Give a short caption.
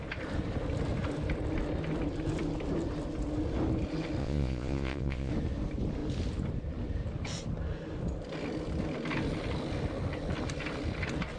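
Wind rushing over a GoPro action camera's microphone while a mountain bike rolls along a dirt forest trail: a steady rumble of tyres on the track, with scattered knocks and rattles of the bike over bumps.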